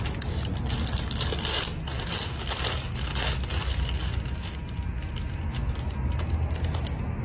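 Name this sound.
plastic bag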